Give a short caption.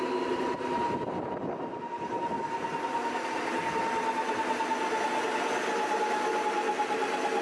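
Quick Wood RO1100 brush sanding machine running, its motors and rotating sanding brushes giving a steady whine.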